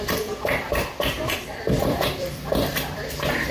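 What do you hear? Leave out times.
Spoons clinking, knocking and scraping in a metal cooking pot of beans as it is stirred, with short mouth sounds as a spoonful is tasted, in a series of irregular clicks and knocks.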